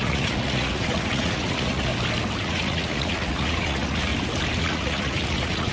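Steady outdoor background noise: an even hiss with a low hum beneath it, unchanging throughout.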